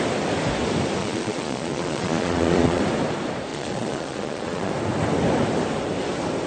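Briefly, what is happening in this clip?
Ocean waves washing in.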